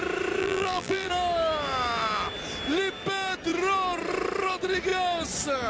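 Male Arabic football commentator's voice in long, drawn-out excited cries that slide up and down in pitch, with a wavering trill at the start, celebrating a goal.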